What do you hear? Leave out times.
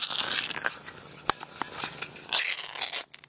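Crinkling, rustling handling noises with scattered sharp clicks and taps.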